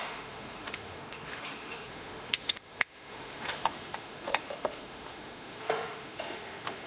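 Irregular metallic clicks and clinks of a ratchet and socket working loose the plug on the engine's oil filter housing.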